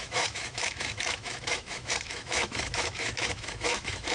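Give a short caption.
Folding bow saw cutting through a dry driftwood branch, back-and-forth in quick, regular strokes.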